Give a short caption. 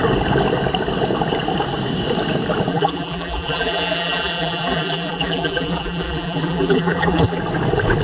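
Underwater ambience picked up through a diving camera: a steady rumbling hiss with a few constant tones.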